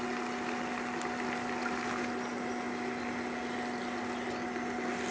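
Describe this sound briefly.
Steady sizzling of food frying in mustard oil in a pan as marinated chicken is added, over a steady electrical hum from the cooktop.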